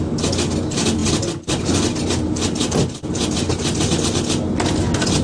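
Typewriter key clacks, a fast irregular run of taps with a couple of brief pauses, over a steady low hum.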